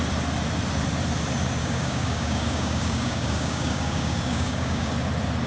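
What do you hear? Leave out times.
Terex RH170 front shovel mining excavator's diesel engine running under load as it digs into the face and lifts a full bucket: a loud, steady, low drone.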